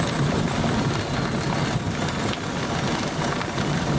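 Hurricane eyewall wind blowing hard and steadily, a heavy low rumble of gusts buffeting the truck and the microphone.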